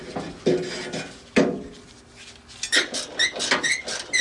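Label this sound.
impact driver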